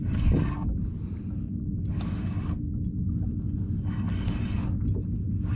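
Spinning reel cranked in short spells about every two seconds while a hooked fish is reeled in, over a steady low hum.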